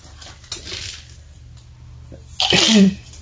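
A woman sneezes once, about two and a half seconds in, sharp and loud. A faint click comes about a second earlier.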